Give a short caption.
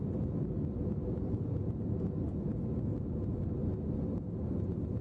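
Steady cabin drone of an Airbus A320neo in flight, from a seat over the wing: CFM LEAP-1A engine hum and rushing airflow, with a faint steady tone.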